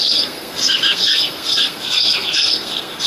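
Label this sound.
songbird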